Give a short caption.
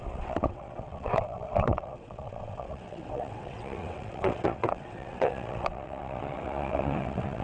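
Hands mixing and crumbling garden soil in a plastic drawer.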